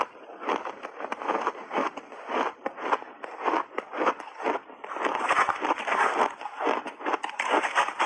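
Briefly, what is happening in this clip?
Crunchy chewing of a mouthful of shaved ice, close to the microphone.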